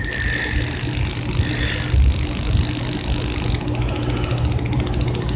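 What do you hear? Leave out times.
Handling noise from a phone being moved around a small guitar amp.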